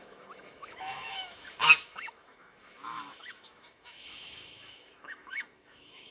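Domestic geese honking: a handful of short calls spread about a second apart, the loudest about one and a half seconds in, with fainter, higher calls later on.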